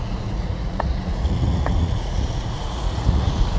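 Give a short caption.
Steady low rumble of a hand-pulled rickshaw-style cart's wheels rolling over pavement and brick, with a few light clicks and rattles.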